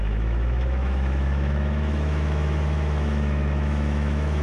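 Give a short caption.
A compact tractor's diesel engine running steadily while the front loader lifts a sawmill on a chain.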